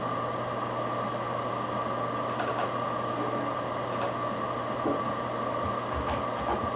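Seagate FreeAgent Desktop external hard drive running: the steady whine and hum of its spinning platters, with a constant high tone. A few scattered soft clicks of the read/write heads seeking come between about two and a half and six and a half seconds in.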